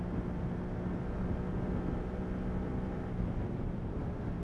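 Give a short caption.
Motorcycle engine running under the rider.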